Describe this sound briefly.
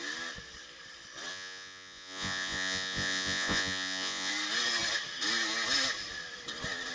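1984 Yamaha IT200 two-stroke single-cylinder dirt bike engine being ridden hard, its pitch rising and falling over and over with the throttle, with knocks and clatter from the rough ground.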